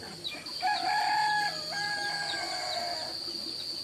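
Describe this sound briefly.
Roosters crowing and goats bleating in turns.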